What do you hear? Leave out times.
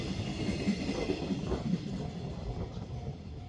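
Container freight train rumbling past on the rails.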